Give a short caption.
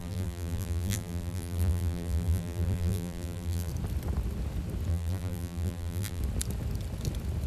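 Wood campfire burning: a steady low rush under scattered sharp crackles and pops.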